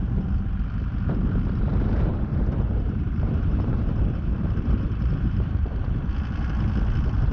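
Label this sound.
vehicle engine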